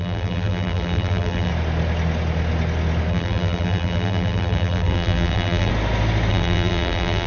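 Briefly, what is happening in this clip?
Bobcat S590 skid steer's diesel engine starts up and runs steadily.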